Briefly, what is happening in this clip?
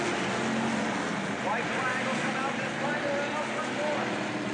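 Several hobby stock race cars' engines running at racing speed around a dirt oval, a steady mass of engine noise.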